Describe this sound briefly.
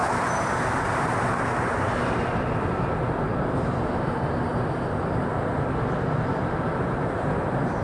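Rubber-tyred MR-73 Montreal Metro train pulling into a station.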